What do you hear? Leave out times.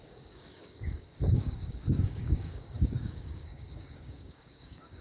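Steady high-pitched chorus of insects.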